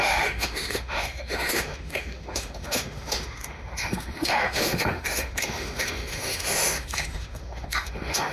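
Close-miked chewing and lip-smacking on braised chicken drumstick meat: irregular wet smacks and clicks of the mouth, a few louder ones near the start.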